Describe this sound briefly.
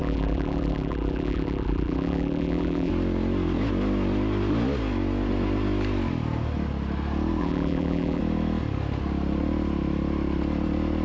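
Yamaha WR450F's single-cylinder four-stroke engine running under load, its note rising and falling with the throttle and dropping briefly several times as the throttle is eased.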